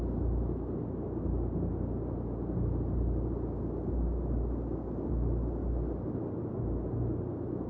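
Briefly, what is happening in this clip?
Steady low drone of B-29 Superfortress bombers' radial piston engines in flight, a dense rumble that swells and eases slightly without a break.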